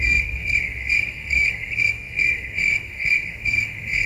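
Crickets chirping: a steady high trill that swells and fades about twice a second.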